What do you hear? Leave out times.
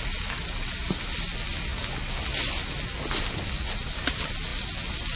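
Italian sausages sizzling steadily in a skillet, with a small pop now and then.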